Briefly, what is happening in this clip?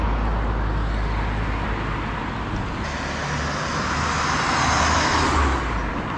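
Outdoor street ambience.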